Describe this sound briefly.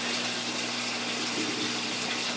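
Reef aquarium water circulating: a steady trickle and splash of moving water, with a low, even electric hum from the tank's pump.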